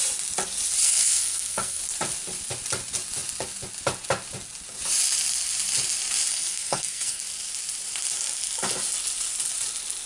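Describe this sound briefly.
Beef burger patty, onions and mushrooms sizzling in a non-stick frying pan, with a steady hiss that swells louder a few times. A plastic slotted spatula scrapes and taps against the pan as the food is pushed and turned.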